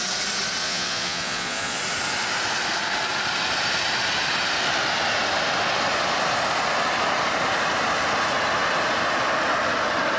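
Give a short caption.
A small gas-turbine jet engine, the gas producer of a turboshaft go-kart with no power turbine yet fitted, running steadily on a test stand.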